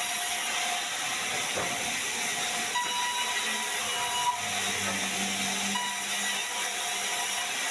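Large vertical band saw ripping a wooden plank lengthwise: a steady hissing noise, with a faint high tone that comes and goes.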